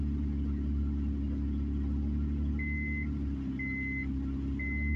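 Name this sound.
car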